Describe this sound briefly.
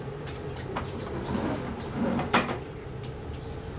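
Scrubbing on a mountain bike's cassette and chain.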